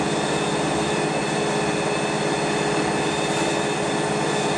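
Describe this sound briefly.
Wright StreetLite single-deck bus's engine and drivetrain heard from inside the passenger saloon while the bus is under way: a steady drone with several steady whining tones over it.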